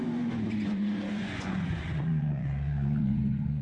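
Jeep Wrangler JK's engine working under load as it crawls up a rock ledge, its pitch dropping and then rising again. About a second in, the tyres scrabble on rock and loose gravel, with a few sharp clicks.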